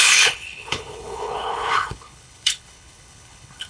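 A high-wattage vape mod with a dual-coil dripper (80 watts on a 0.1 ohm build) being drawn on: a steady hiss of air pulled through the firing coils that stops about half a second in. A much softer breathy exhale of vapour follows, then a single faint click.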